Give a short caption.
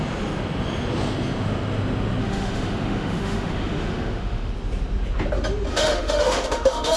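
Commercial kitchen: a steady ventilation hum.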